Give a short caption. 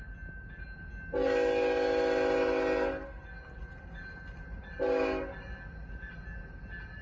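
Multi-tone air horn of a Kansas City Southern GE ET44AC locomotive sounding for a grade crossing.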